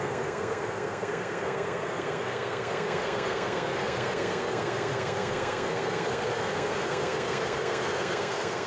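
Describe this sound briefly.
Ocean surf breaking and washing up a sandy beach in a continuous rush.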